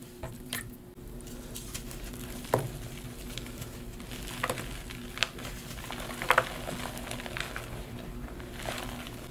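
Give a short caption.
Baked hydrophobic chalk pieces being crushed and crumbled into powder by hand: continuous dry crunching and crumbling, broken by irregular sharp cracks as pieces snap.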